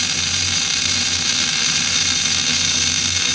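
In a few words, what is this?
welding arc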